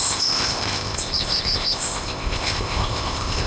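Small songbirds chirping and singing, with a quick run of four short notes about a second in, over a steady low rumble.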